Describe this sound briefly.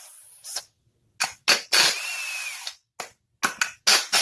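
Irregular runs of sharp clicks, clacks and knocks from hand tools and metal and plastic engine parts being handled and unfastened, with short quiet gaps between them.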